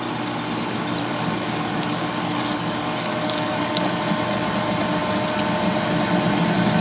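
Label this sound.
lathe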